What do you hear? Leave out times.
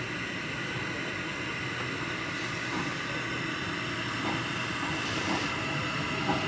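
Miniature Hunslet 0-4-0 saddle-tank steam locomotive pulling away with its cylinder drain cocks open.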